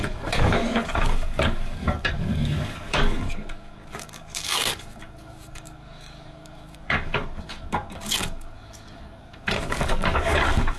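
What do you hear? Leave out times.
Pressed-steel Tonka dump truck being handled and turned over on a cloth-covered table: irregular clunks, knocks and rattles of its metal body and tipper, with cloth rustling between them.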